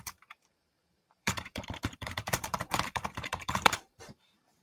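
Typing on a computer keyboard: a short run of keystrokes at the start, a pause of about a second, then a fast run of keystrokes for about two and a half seconds and a few stray clicks near the end.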